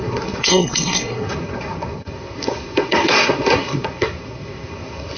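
Light metal clinking, with a short high ring about half a second in, from a piece of aluminum strut being knocked and handled. A few duller knocks follow partway through.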